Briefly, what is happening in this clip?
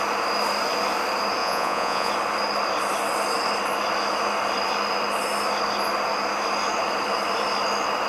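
Chorus of night-singing insects: a steady high-pitched trill over a dense continuous hum of calling insects.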